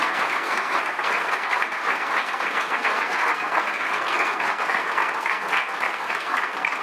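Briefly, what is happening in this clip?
A roomful of people applauding at length, a dense clapping that holds steady.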